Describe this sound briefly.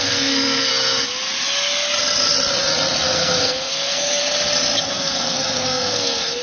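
Small birds chirping in many quick, short calls.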